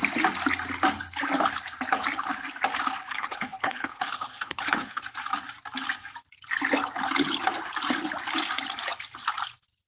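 Water sloshing and swirling in a plastic bucket as a hand stirs washing soda into it. There is a brief break about two-thirds through, and the sound stops abruptly shortly before the end.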